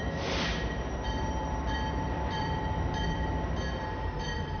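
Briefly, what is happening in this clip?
Diesel freight locomotive rumbling steadily as it approaches.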